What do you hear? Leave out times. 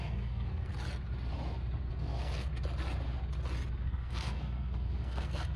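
Steel brick trowel scraping mortar off a board and knocking against bricks as they are laid: many short scrapes and taps.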